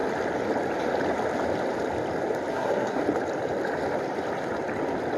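Shallow, fast-flowing river rushing steadily, with a few small splashes from someone wading in it.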